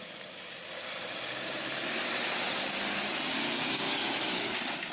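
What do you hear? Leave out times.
A Toyota Hilux pickup driving past close on a dirt forest track.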